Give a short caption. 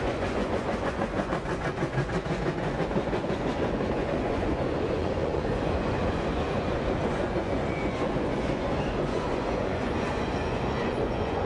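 A Norfolk Southern freight train's cars rolling past: a steady rumble with the rapid clickety-clack of wheels over the rails.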